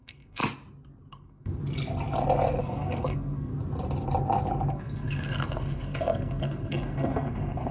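Two sharp clicks about a second apart, then a drink being poured and splashing into a glass, with a steady low hum underneath.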